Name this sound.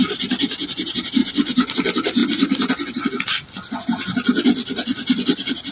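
colored pencil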